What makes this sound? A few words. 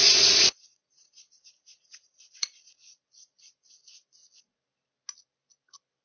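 sandblaster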